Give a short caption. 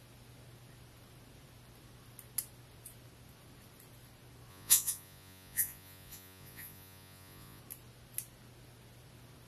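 Scattered small, sharp clicks of fingernails and fingertips working at the CR2025 coin-cell battery and its metal retaining clip inside an open quartz watch case, trying to free the battery. The clicks are irregular.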